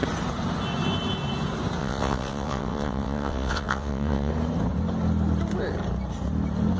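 Low, steady rumble of a car engine idling, with traffic noise, faint indistinct voices and a couple of light knocks.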